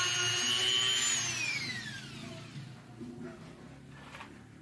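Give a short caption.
Handheld rotary tool with an abrasive bit buffing the rubber of a motorcycle inner tube around a puncture, roughening it for the glue: a steady high whine.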